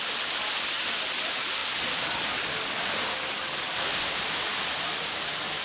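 Waterfall pouring over stepped rock ledges and splashing into a shallow pool: a steady rush of falling water.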